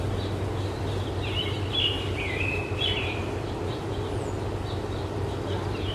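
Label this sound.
bird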